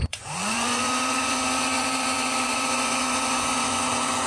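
Heat gun switched on, its fan motor spinning up in about half a second to a steady whine that then holds level, heating carbon-fiber vinyl wrap on a skid plate. A click comes just before the whine starts.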